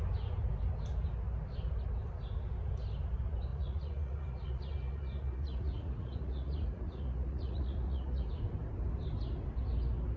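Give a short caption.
Small birds chirping repeatedly in short, quick calls over a steady low background rumble.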